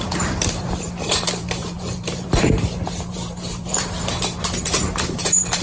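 Irregular small clicks, rubs and rustles of handling close to the microphone, with one sharp knock about two seconds in, over a faint steady low hum.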